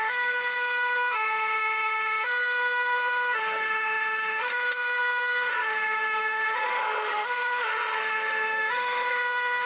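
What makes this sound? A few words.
fire engine siren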